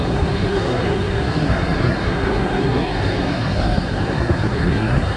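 Kawasaki C-2 transport's two CF6 turbofan engines running at low power on the ground: a steady rumble with a constant hum running through it.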